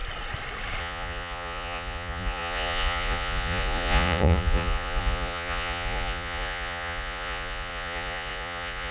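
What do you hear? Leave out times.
Shallow river water running steadily past, a continuous rush with gurgling. A few sharp knocks stand out over it.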